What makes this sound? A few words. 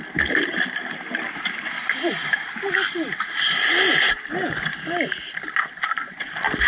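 scuba breathing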